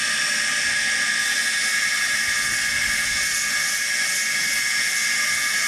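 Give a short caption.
Belt sander running with a steady high whine and hiss while a rosewood walking-stick handle is pressed against its abrasive belt.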